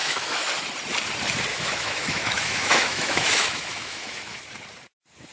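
Wind noise on the microphone over the wash of sea waves, with a few louder gusts about two and a half to three seconds in. The sound drops out abruptly near the end.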